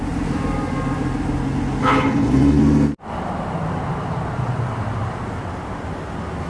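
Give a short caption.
Street traffic with a vehicle engine running steadily, and a car horn tooting several times.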